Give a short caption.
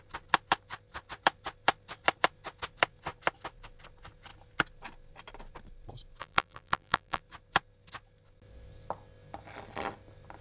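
Kitchen knife slicing carrots into rounds on a cutting board.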